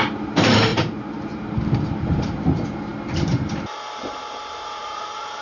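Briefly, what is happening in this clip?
Seoul Line 5 subway train's cab sound as it pulls out of the depot. It starts as a low steady hum with scattered knocks.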